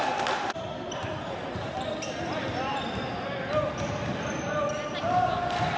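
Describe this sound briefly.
Sounds of an indoor basketball game: a ball bouncing on the court and voices of players and spectators, echoing in a large gym hall.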